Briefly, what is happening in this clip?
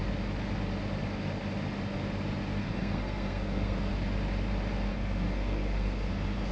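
Steady low background hum with a few constant tones: room tone of a home recording, such as a computer's fan or electrical hum picked up by the microphone.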